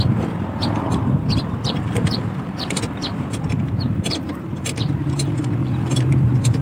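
Irregular light metallic clicks and taps, a few a second, of a hand wrench working the bolts on a tractor's cast-iron service plate, over a low steady hum.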